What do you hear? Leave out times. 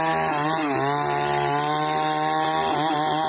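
Two-stroke chainsaw running under load as it rips lengthwise through a parota log, its engine pitch wavering as the bar bites.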